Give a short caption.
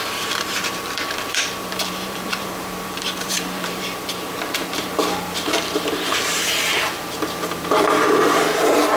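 A sheet of paper being folded by hand on a tabletop: on-and-off rustling and fingers scraping along creases to press them flat, with a few sharp taps.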